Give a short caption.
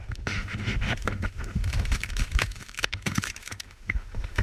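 Rushing whitewater and wind buffeting an action camera's microphone, with many knocks and scrapes as people scramble in an inflatable raft.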